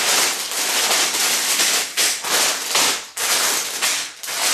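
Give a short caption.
Clear plastic bags full of Lego pieces crinkling and rustling as they are picked up, shuffled and set down, a dense irregular crackle that rises and falls with the handling.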